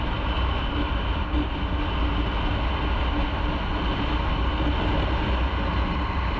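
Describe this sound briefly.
Motorcycle riding at speed.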